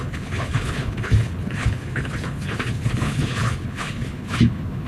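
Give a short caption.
Pembroke Welsh corgi panting quickly, in a run of short breaths.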